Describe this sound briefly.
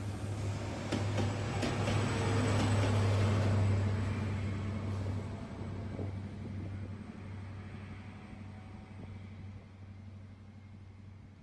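InterCity 125 HST with Class 43 diesel power cars running past and away.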